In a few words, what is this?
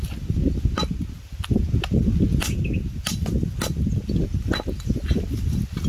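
chopping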